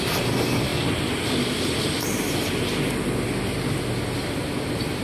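Steady running noise inside a rubber-tyred monorail carriage: an even rumble and hiss with a low hum, with a couple of light clicks near the start and about one and a half seconds in.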